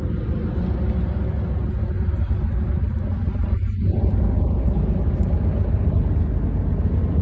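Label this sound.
traffic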